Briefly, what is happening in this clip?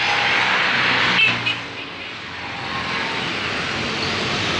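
Street traffic noise: a steady rushing hiss of passing vehicles.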